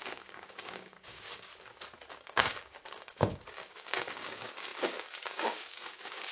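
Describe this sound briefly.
Thin plastic delivery bags and packaging crinkling and rustling as they are handled, with several louder, sharper crackles.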